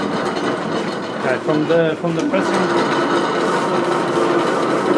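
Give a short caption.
Motorised cricket-bat pressing machine running steadily, its steel roller pressing a willow cleft under heavy pressure to compress the face of the bat blade.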